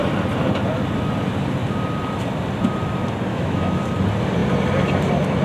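Vehicle reversing alarm beeping about once a second, a single high tone, over the low steady running of a vehicle engine.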